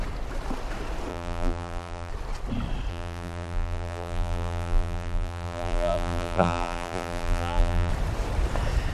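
Surf washing and splashing against the boulders of a rock jetty, a continuous rushing wash.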